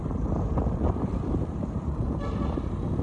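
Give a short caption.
Loud, steady wind rush and rumble on the microphone of a moving car, held up at an open sunroof.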